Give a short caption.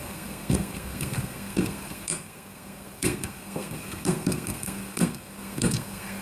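Lego Technic plastic parts being handled and snapped together.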